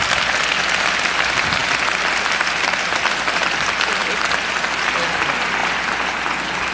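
A large audience applauding, a dense, steady clatter of many hands clapping that eases off slightly near the end.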